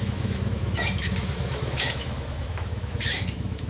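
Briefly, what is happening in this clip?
Hand shears snipping thin aluminum trailer siding.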